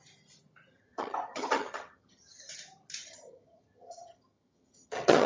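Small plastic Paw Patrol toy figures clicking and clattering as they are set into a plastic toy transporter truck: a few separate sharp knocks, the loudest near the end.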